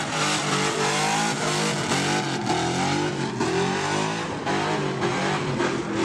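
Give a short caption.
Chevrolet Silverado pickup's 5.3-litre V8 revving hard during a burnout.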